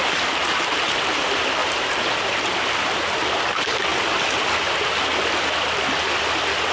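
Creek water running steadily over rocks and shallows, with a brief click about four seconds in.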